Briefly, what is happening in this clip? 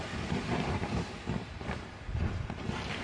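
Glowing campfire embers crackling and popping under a steady hiss of rain.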